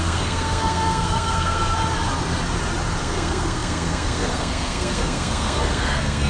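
Indoor room noise: a steady low rumble with faint voices in the background.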